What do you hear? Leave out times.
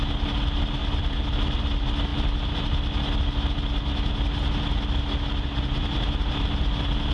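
Norfolk Southern diesel locomotive idling steadily: a low drone with a steady hum, under a continuous high-pitched whine.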